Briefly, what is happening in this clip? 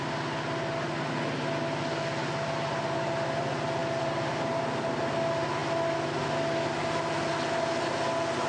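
Canadian National diesel freight locomotives approaching under power: a steady engine drone with a held whine that keeps its pitch, growing slowly louder as they near.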